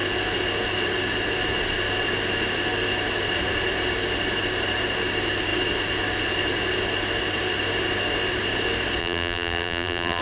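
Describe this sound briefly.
Steady hum of a Yaskawa welding robot and its positioner moving an excavator bucket, with several constant whining tones over a low electrical hum.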